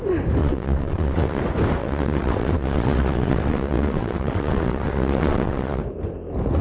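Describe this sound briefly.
Strong gusting wind buffeting the microphone of a camera mounted on a moving motorcycle.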